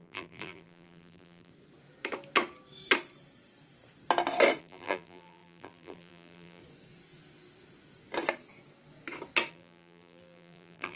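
A plate knocking and clinking against a stainless steel bowl as ground spices are tipped and tapped off it: irregular sharp knocks, some in quick clusters of two or three.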